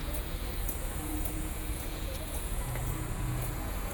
Funeral, Zoom H4n+ Soundman OKM II